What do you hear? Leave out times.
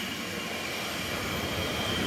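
Bombardier Talent 2 (class 442) electric multiple unit passing through a station without stopping, its rolling noise growing steadily louder as it approaches and goes by. A faint high-pitched whine sits over the rumble.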